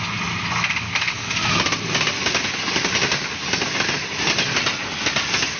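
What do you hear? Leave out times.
A ZCU-20 diesel-electric locomotive hauling an express passenger train at speed. Its low engine drone grows steadily louder as it approaches.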